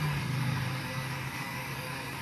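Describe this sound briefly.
Battery-powered DC electric hydraulic pump motor of a Genie TZ-34/20 boom lift running with a steady whine while the boom lowers the basket.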